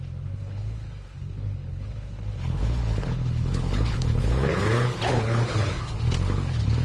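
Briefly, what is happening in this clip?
Subaru's engine running hard under load on a rough off-road track.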